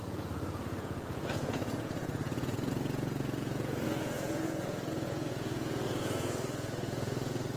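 Motorcycle engine running at a steady pace while under way, a steady hum with road and wind noise.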